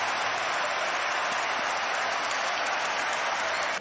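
Football stadium crowd cheering and applauding a goal just scored: a steady, dense roar of many voices and hands with no single voice standing out.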